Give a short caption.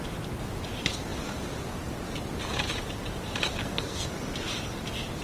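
A watercolour brush scratching softly across textured watercolour paper as a paint swatch is brushed on.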